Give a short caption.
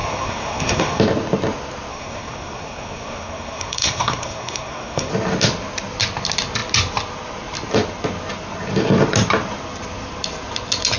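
LEGO plastic bricks being handled and pressed together: quiet, scattered sharp clicks and taps, some in quick clusters.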